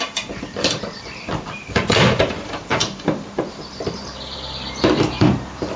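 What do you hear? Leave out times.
Hand screwdriver turning screws in a plastic smoke-detector mounting plate on a ceiling, with fingers handling the screws and plate: irregular clicks, scrapes and knocks.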